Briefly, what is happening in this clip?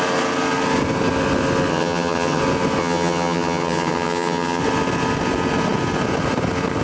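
Motorboat engine speeding up.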